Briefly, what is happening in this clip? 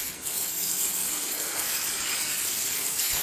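Fiber laser cutting machine cutting sheet metal: a steady hiss from the assist-gas jet at the cutting head, with a few brief breaks.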